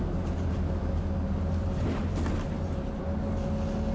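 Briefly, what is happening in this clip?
Scania N230UD Enviro400 double-decker bus under way, its five-cylinder diesel engine and driveline heard from inside the passenger saloon: a steady low drone with a whine that slides slowly up and down in pitch.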